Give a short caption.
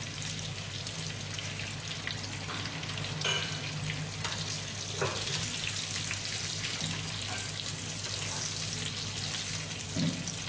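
Salmon pieces sizzling steadily in hot oil in a frying pan, with a few scrapes and taps of a spatula against the pan as the pieces are turned.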